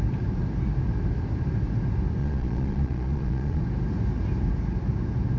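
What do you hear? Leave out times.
Steady cabin noise inside a Boeing airliner on descent: a low, even rumble of engines and airflow, with a faint steady high tone above it.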